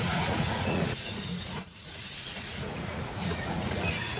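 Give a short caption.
Loaded coal hopper cars rolling past, their steel wheels squealing against the rails in thin high tones over a steady rumble and rattle.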